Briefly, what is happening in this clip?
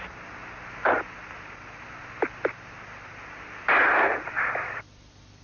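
Apollo air-to-ground radio channel hiss and static.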